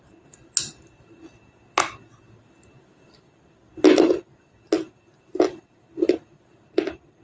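Close-up mouth crunching as a person bites and chews hard, brittle pieces of black star: two sharp crunches, a louder bite about halfway, then chewing crunches about every two-thirds of a second.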